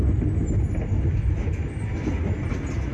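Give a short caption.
Tram's heavy low rumble, slowly fading as it moves away from the stop.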